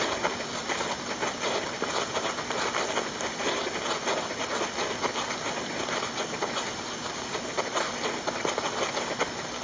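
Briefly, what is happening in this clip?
Roborovski hamster digging in fine sand.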